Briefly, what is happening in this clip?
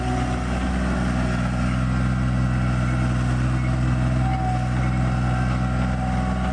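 John Deere 240 skid steer's 2.9-litre four-cylinder diesel running steadily as the machine drives and turns.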